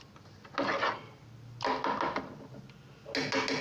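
A metal spoon scraping and knocking against a stainless steel pot while stirring rice pudding, in three short bursts about a second apart, with sharp clicks in the later two.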